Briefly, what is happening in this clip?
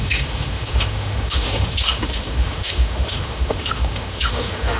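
Metal spoons clicking and scraping against a shared tray of bamboo-shoot curry, with the chewing and mouth sounds of several people eating, over a low rumble.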